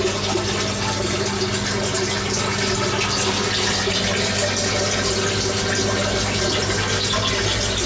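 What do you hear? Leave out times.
Water trickling and dripping through hydroponic PVC grow pipes, a continuous trickle with a low steady hum underneath.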